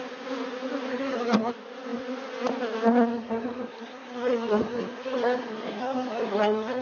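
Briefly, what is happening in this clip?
Honeybees buzzing loudly over an opened hive, a steady drone with the pitch of single bees wavering as they fly close past. The colony is stirred up to the point of borderline robbing. A few light knocks sound now and then.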